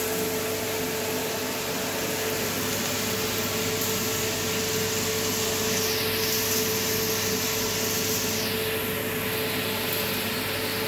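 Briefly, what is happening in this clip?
Drum coffee roaster's cooling tray running as freshly roasted beans are stirred to cool them. The stirring arms sweep the beans round over a steady fan and motor hum with a constant mid-pitched tone.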